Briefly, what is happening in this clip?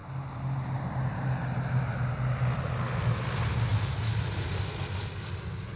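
Piston-engine propeller airplane flying past.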